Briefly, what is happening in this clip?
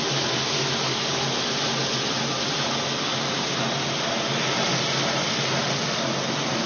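Needle-hole perforating rewinder for plastic film running: a loud, steady mechanical hum and whir from its motors and rollers.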